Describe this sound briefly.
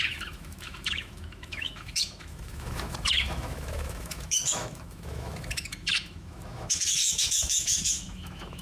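A flock of budgerigars chattering, a continuous jumble of short chirps, squawks and warbles.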